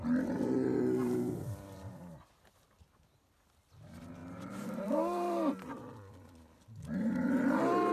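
Jersey bull bellowing: three long, drawn-out calls, each rising and falling in pitch. The bull is pawing and horning the dirt at the same time, which is a bull's challenge or dominance display.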